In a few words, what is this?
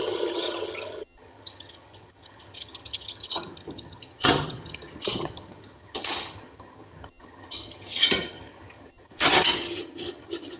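kitchen sounds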